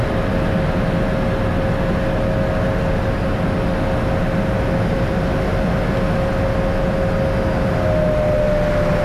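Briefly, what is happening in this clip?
Cessna U206 Soloy's turboprop engine and propeller running steadily, heard from inside the cabin on the landing approach.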